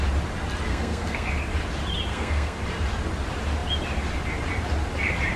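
Small birds chirping in the background, short high calls every second or so, over a steady low hum.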